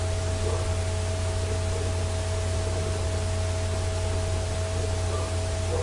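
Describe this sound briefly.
Steady low electrical hum with constant hiss: the recording's background noise.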